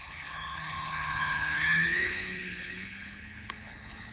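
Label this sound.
RC airplane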